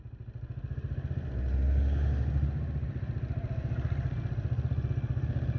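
Motorcycle engine running at low speed with a fast, even pulse. A deeper rumble swells about one and a half seconds in and eases off by about three seconds.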